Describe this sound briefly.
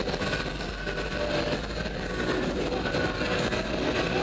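Several enduro dirt bikes revving and accelerating around an indoor track, their engine pitch rising and falling constantly, in a large reverberant hall.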